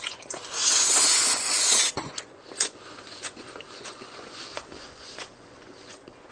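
A person slurping a mouthful of noodles loudly for about a second, starting about half a second in, then chewing with a full mouth: a scatter of short wet clicks.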